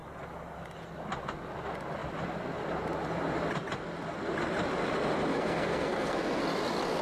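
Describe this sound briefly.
Narrow-gauge diesel railcar passing close: engine running, with wheels clicking over rail joints now and then.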